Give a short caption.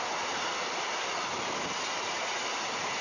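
A freight train of covered hopper wagons passing close by, its wheels running over the rails.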